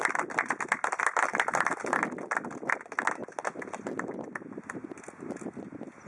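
A small group clapping in applause, the claps thinning out near the end.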